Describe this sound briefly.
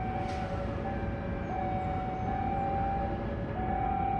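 INKA CC 300 diesel-hydraulic locomotive sounding its multi-tone horn as it approaches: about six long blasts.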